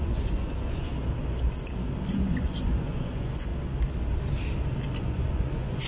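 A man chewing a mouthful of noodles and rice, with a few light clicks of a spoon against a plastic food container, over a steady low hum.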